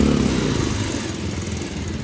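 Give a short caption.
Motorcycle engine running as the bike rides along a road, with a steady rush of wind noise over it.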